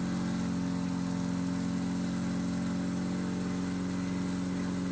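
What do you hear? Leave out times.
Harbor Freight Predator 212cc single-cylinder engine on a wood chipper-shredder, running on a newly fitted replacement carburetor.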